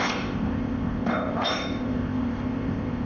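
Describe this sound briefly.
Metal tools and drill-guide parts being handled on a wooden workbench: four short clinks and knocks.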